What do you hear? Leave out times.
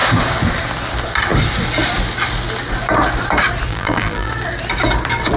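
Beaten eggs with onion and cheese sizzling in a nonstick frying pan, while a metal spatula scrapes, turns and taps against the pan in short strokes.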